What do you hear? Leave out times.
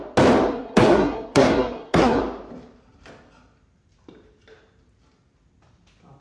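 A wooden mallet strikes a chisel chopping out a bridle joint slot in a four-by-four timber rafter.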